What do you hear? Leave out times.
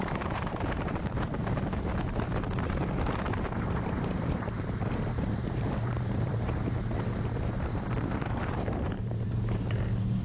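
Speedboat engine running steadily at speed, a constant low hum under heavy wind buffeting the microphone and the rush of water off the hull.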